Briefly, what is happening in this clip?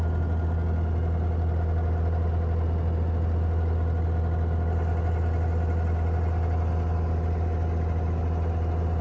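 Inboard diesel engine of an abra water taxi running steadily under way, a loud, even low drone heard from on board.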